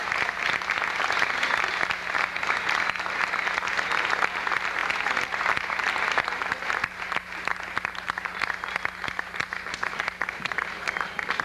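Theatre audience applauding a curtain call: dense clapping from many hands, thinning out a little in the second half.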